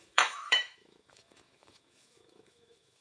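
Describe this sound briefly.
A plate set down on a tiled floor.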